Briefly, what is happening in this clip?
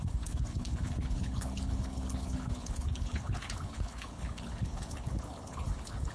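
Water trickling and splashing from the thin metal spouts of a granite temizuya purification basin, falling into the basin and running down over the stone.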